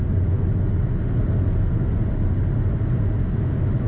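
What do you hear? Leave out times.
Pontiac Fiero's swapped supercharged 3800 V6 (L67) driving at a steady pace: a continuous low engine and road drone that holds an even level, with no revving.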